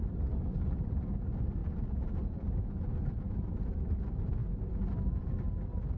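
Loud, steady rumble inside the cabin of an Airbus A320 during its landing roll, heard as the jet rolls down the runway with its ground spoilers raised just after touchdown.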